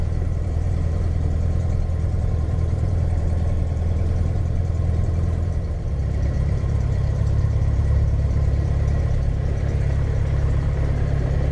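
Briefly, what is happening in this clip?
Cessna 150L's four-cylinder Continental O-200 engine and propeller running steadily at low power while taxiing, heard loud inside the cabin.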